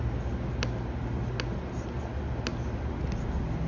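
A few sharp single clicks, spaced unevenly about a second apart, from a computer mouse being clicked, over a faint steady low hum.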